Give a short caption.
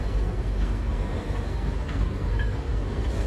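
Norfolk Southern freight train of tank cars rolling slowly past: a steady low rumble with scattered wheel clicks and clanks.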